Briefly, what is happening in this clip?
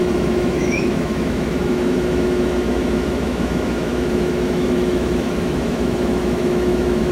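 Steady mechanical hum with a few constant tones over a low rumble, like an appliance or fan running.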